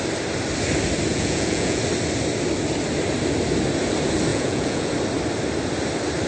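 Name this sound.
ocean surf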